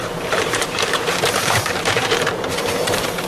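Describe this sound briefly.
Irregular light clicks and taps of plastic and metal as a removed car stereo head unit is handled.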